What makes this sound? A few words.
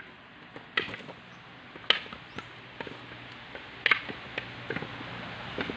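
coconut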